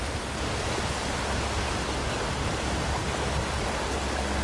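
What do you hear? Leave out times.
Steady low rumble of wind buffeting the microphone, over the wash of water and the engines of outboard-powered boats passing close by.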